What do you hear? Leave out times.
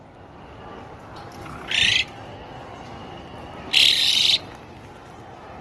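Asian pied starling calling.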